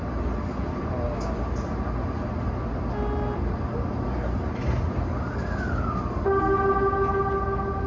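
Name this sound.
train horn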